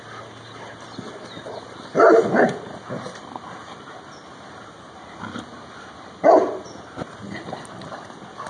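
Bernese Mountain Dogs barking in play: two quick barks a little over one and a half seconds in, then one more bark about six seconds in.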